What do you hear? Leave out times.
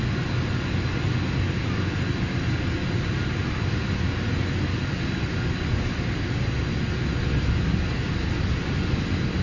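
Steady mechanical drone of a running power-cable extrusion line, its motors and drives going continuously, with a faint constant high whine over it.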